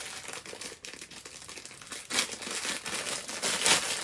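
Clear plastic packaging crinkling as it is handled and torn open by hand, with louder crinkling bursts about two and a half seconds in and again near the end.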